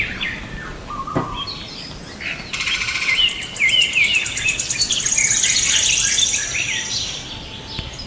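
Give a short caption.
Parrots and other aviary birds chirping and calling in a dense chorus, with short repeated calls. The sound comes in several stretches that cut in and out abruptly.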